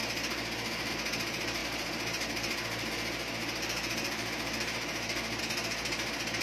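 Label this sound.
motor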